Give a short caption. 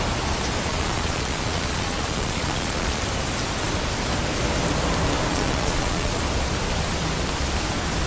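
Steady rain falling.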